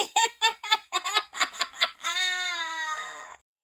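A high voice giggling in a fast run of about nine 'ha' syllables, then one long held 'yeah' that slowly sinks in pitch and cuts off: a vocal intro sting.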